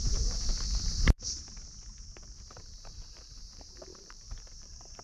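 Raindrops tapping on a wet tent's rain fly, scattered ticks over a steady high drone of insects. About a second in the sound breaks off for an instant, and when it returns the deep rumble underneath has gone and it is quieter.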